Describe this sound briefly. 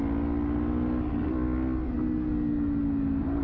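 Kawasaki Ninja 400's parallel-twin engine running steadily at cruising speed in sixth gear, its pitch easing gently up and down with the throttle, over wind rumble on the microphone.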